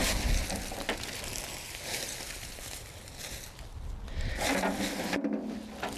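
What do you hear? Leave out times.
Leafy green hedge clippings rustling and crackling as gloved hands shake and scatter them from a wheelbarrow onto a bonfire.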